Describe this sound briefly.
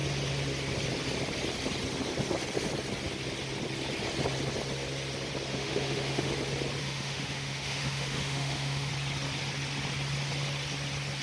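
Motorboat engine running steadily at cruising speed, a constant drone, with the rush of water and wind.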